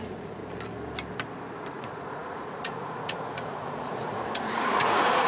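A few light metallic clicks as steel sockets are handled and set over a distributor shaft, over a steady low hum. A broad rushing noise swells up near the end and is the loudest sound.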